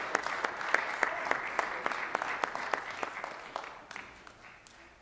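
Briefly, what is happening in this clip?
Room full of people applauding.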